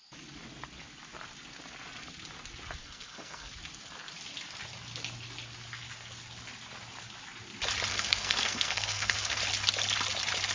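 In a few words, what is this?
trickling water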